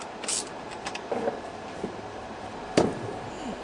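Small handling sounds of wiring being worked at a battery cell's terminal, with a sharp click about three seconds in.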